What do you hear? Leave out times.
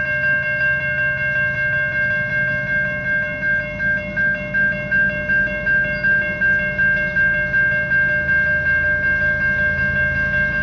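Railway level-crossing bell ringing steadily in a regular pulse as the crossing signals activate for an approaching train.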